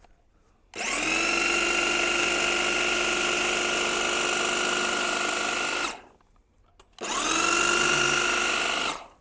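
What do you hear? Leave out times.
Bosch AdvancedHedgeCut 70 corded electric hedge trimmer run in three bursts as it cuts into a privet hedge. Each burst spins up quickly to a steady, high-pitched whine.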